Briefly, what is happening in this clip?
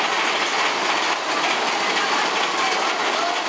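Big Thunder Mountain Railroad mine-train roller coaster running on its track, a steady mechanical noise of the train heard from aboard a car.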